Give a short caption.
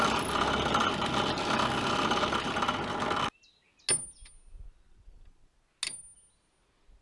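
Bench drill press running, its bit working into the old bush in a Land Rover leaf-spring eye.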